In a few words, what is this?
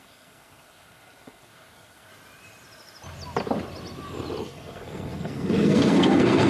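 sliding door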